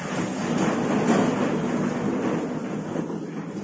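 A class of students standing up at once: plastic chairs and desks scraping and shuffling on the floor, a steady noisy rumble that swells about a second in and eases toward the end.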